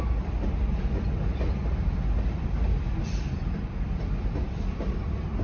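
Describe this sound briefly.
Freight train of covered hoppers and tank cars rolling through a grade crossing.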